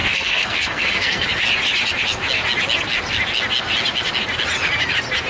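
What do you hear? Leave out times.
A flock of gulls calling over and over, with many short harsh cries overlapping, screaming for food as they crowd together on the water.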